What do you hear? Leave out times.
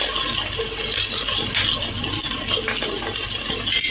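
Sauces sizzling in hot oil in a nonstick wok, with small clicks and a few scrapes of a wooden spatula against the pan.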